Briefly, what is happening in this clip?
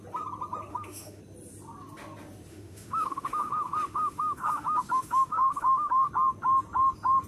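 Zebra dove (perkutut) singing.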